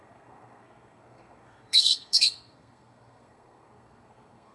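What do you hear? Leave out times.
Lovebird giving short, sharp, high-pitched chirps, some alone and some in quick runs of three or four.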